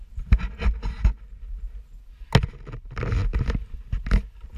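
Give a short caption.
Shoes crunching and scuffing on a gravel trail, with several sharp knocks in clusters, over a steady deep wind rumble on the microphone.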